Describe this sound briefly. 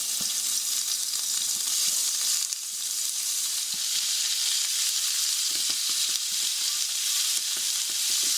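Beef sizzling in hot oil in a nonstick frying pan: a steady frying hiss that grows louder as more meat goes in, with light taps and scrapes of a spatula stirring it.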